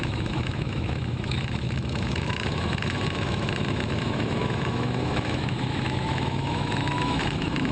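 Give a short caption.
Motorcycle engine running steadily at low road speed, with the rumble of other motorcycles riding close ahead.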